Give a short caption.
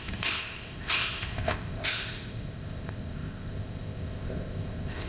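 Clicks and short creaky scrapes from the exposed plastic paper-feed parts of an HP Deskjet 3055A inkjet printer being moved by hand.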